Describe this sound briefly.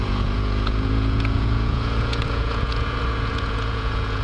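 Motorcycle engine running while riding on a wet road.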